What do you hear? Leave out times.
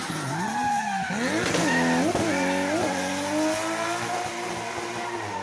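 Race car engine at high revs, rising and falling sharply in pitch as the driver works the throttle through a drift, with tyre squeal from the sliding tyres.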